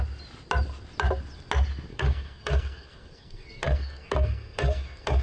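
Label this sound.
mallet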